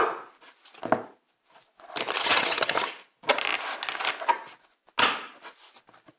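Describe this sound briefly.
A deck of tarot cards being shuffled by hand.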